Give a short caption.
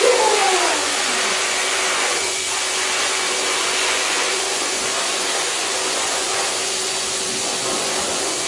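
Steady hiss of a running electric blower appliance.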